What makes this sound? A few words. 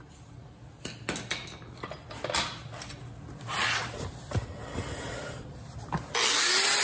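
angle grinder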